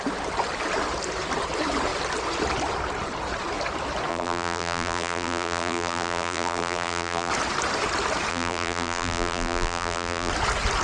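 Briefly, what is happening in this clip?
Small river flowing steadily, a constant rush of running water.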